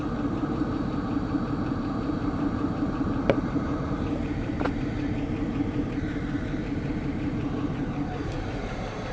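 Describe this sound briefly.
Vehicle engine idling steadily.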